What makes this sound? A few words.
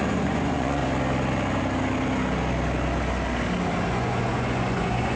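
boat engine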